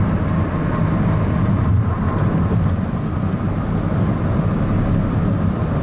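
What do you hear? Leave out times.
Steady road noise inside a moving vehicle on a highway: a low engine and tyre drone.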